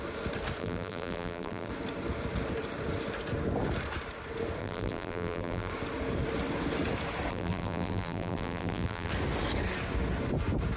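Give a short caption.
A scooter rolling over pavement.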